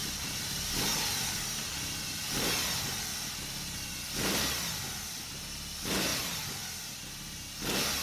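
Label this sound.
motorcycle engine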